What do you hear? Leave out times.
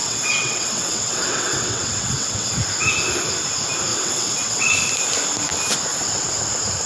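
Steady chorus of insects, like crickets.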